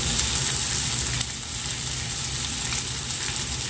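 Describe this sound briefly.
Potato cubes and tomato-onion masala sizzling in oil in a pan while being stirred.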